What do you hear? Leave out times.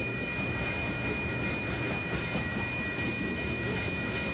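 Train rolling past on the rails: a steady rumble and rattle of railroad cars, with a constant high-pitched ringing tone over it.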